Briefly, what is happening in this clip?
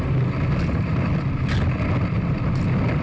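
Kayak hull grinding through thin sheet ice.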